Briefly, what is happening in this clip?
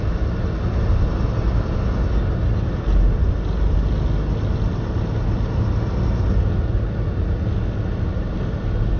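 Steady low rumble of a heavy truck's engine and road noise, heard from inside the cab while cruising at highway speed.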